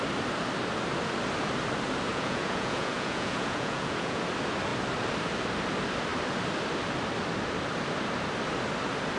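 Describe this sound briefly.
Steady wash of ocean surf breaking: an even noise with no single wave standing out.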